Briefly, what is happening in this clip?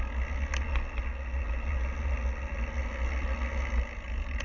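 Vehicle travelling, with road and wind noise.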